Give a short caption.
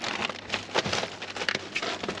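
Plastic food packaging crinkling and clacking as clear plastic trays of meat and film-wrapped packs are rummaged through by hand in a plastic wheelie bin, with many quick clicks and crackles.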